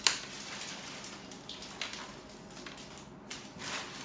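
Plastic clicks and crinkly rustling as an LOL Surprise Under Wraps plastic toy capsule is handled and worked open, with one sharp click shortly after the start.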